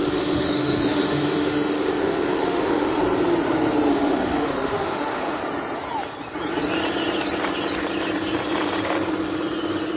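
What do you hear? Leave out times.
Electric drive motors and gearing of a radio-controlled D11 model bulldozer on a 7.4 V battery, whining steadily as it tracks over dirt.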